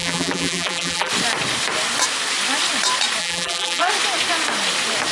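Kitchen knife chopping squid on a plastic cutting board: a run of sharp knocks, about two to three a second, over a steady background hiss.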